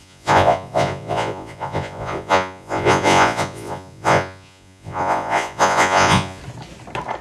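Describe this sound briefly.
Hard plastic toy plane parts being handled and fitted together: irregular clicks, knocks and short scraping rubs of plastic on plastic, in clusters with brief pauses between them.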